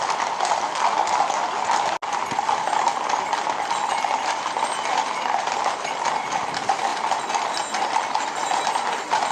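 Shod hooves of many horses clip-clopping in a dense, continuous patter on an asphalt street, from a mounted cavalry escort and then a team of white carriage horses.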